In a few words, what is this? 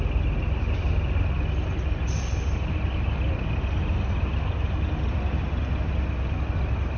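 diesel engine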